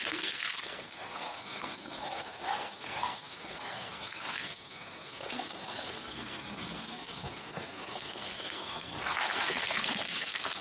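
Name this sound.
raft pole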